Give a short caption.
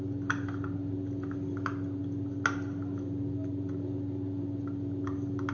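Hand mixing a garlic and chilli-flake topping in a small ceramic bowl: scattered light clicks and taps of fingers against the bowl.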